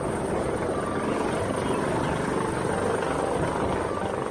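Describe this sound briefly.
Helicopter hovering low, a steady rotor and engine noise with a thin high-pitched whine above it.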